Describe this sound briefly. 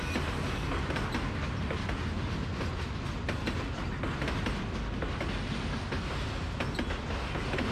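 Loaded autorack freight cars rolling past at close range: a steady rumble of steel wheels on rail with repeated clicking and clacking over the rail joints.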